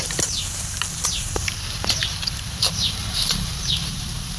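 A stick prodding and scraping into earth, loosening the soil around a mango seedling's roots, giving scattered short clicks and scrapes. Short high falling chirps sound a few times over a steady low rumble.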